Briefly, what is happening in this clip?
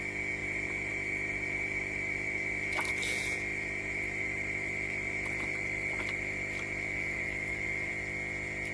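Steady electrical hum with a high-pitched whine, under faint water movement and small clicks as a hand handles freshwater crayfish in a plastic bucket of water.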